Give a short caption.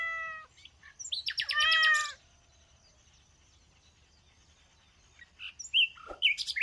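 Birds chirping in about six short bursts of rapid repeated notes, with quiet gaps between them.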